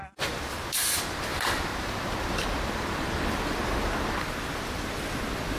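A beer can being opened: a short hiss about a second in, followed by a sharp click, over a steady low background hiss.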